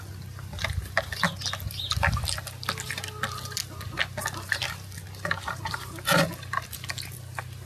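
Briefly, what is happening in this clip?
A raccoon gnawing and chewing a hard snack: many small irregular crunches and clicks over a low steady hum.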